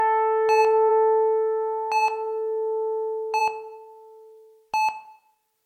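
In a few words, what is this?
heart monitor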